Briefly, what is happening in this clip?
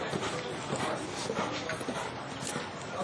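Hoofbeats of a show-jumping horse cantering on sand arena footing, with people's voices in the background.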